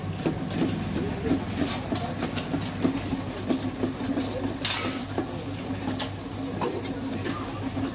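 Wooden churning rods working yogurt in metal lassi pots: a quick, uneven run of wet sloshing and knocking against the metal, over a steady low hum.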